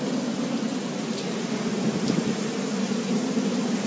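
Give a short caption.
Typhoon wind and heavy driving rain: a steady, unbroken rush of wind and rain.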